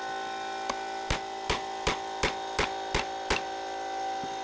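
Mallet striking a metal leather punch on a poly cutting board: one light tap, then seven sharp, evenly spaced blows, about three a second, as a hole or cut is driven through a leather collar strap.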